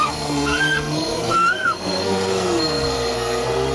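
Upright bagless vacuum cleaner running steadily on carpet, its motor holding a steady whine. Three short, high, rising-and-falling squeaky calls sound over it in the first two seconds.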